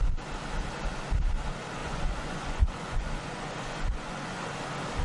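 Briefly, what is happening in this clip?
Steady rushing noise on a body-worn microphone, with irregular low thumps as it is jostled.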